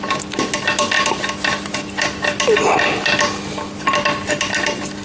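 Small metal clicks, clinks and scrapes as the threaded end fitting is worked loose from the steel tube of a Thörns T2 grinder's table-wire tensioning spring mechanism. A faint steady hum runs underneath.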